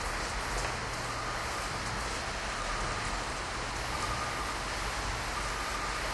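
Steady street traffic noise, a constant low rumble with no distinct events.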